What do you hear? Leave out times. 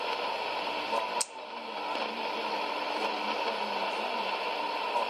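Sony ICF-2001D shortwave receiver playing AM reception on 6100 kHz that is almost all hiss and static, the distant broadcast voice faded down into the noise.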